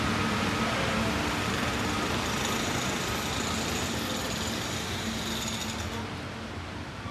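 Vehicle assembly plant floor ambience: a steady hiss of machinery and ventilation with faint steady hums and whines. The high hiss drops away about five and a half seconds in, leaving a duller rumble.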